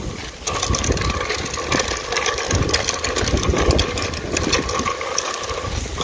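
Wind buffeting the microphone in gusts, over a steady machine hum that comes in about half a second in.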